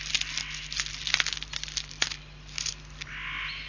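Red squirrel tearing the scales off a conifer cone as it feeds: a quick, irregular run of dry cracks and crackles, giving way about three seconds in to a steady soft hiss.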